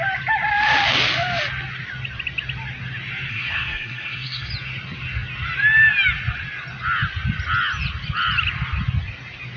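Scattered bird calls, short arched chirps and trills coming one after another, over a low rumble of wind on the microphone.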